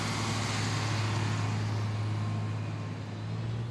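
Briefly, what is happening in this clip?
A heavy vehicle engine running with a steady low hum.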